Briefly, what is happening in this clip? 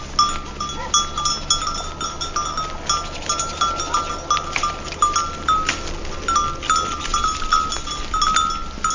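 Sheep bells on a grazing flock clanking irregularly as the animals move, many short metallic rings on much the same pitch.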